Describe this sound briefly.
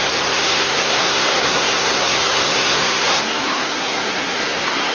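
Waterfall pouring steadily, a loud even rush of falling water.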